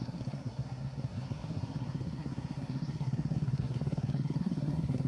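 Diesel engine of a loaded light truck labouring under load as it creeps through mud, a low pulsing throb that grows louder about three seconds in.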